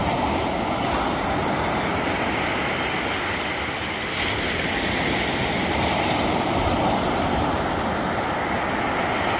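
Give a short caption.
Small ocean waves breaking and washing up a sandy beach.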